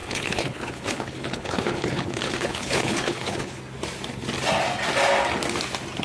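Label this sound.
plastic bag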